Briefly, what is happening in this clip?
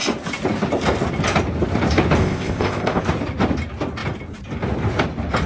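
Calves' hooves clattering and stamping on the floor of a livestock stock trailer as they load, the trailer's metal sides and the pipe gate rattling and banging.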